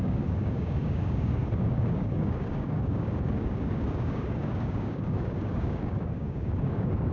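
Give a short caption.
Wind rushing and buffeting over an action camera's microphone while riding a scooter at road speed, steady throughout, with the scooter's running and tyre noise underneath.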